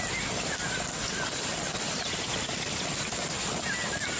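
Steady water noise with scattered small ticks and a few faint, short chirps.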